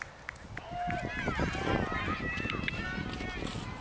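Several voices shouting over one another across a rugby field during open play, with a few short knocks in the first second.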